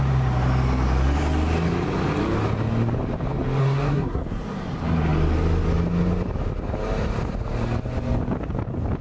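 First-gen Dodge Cummins 5.9-litre inline-six turbo diesel pulling under acceleration, its note climbing and then dropping back three times as it is run up through the gears, with air rushing past the open window. The engine has a bigger fuel pin and a 3200 rpm governor spring fitted.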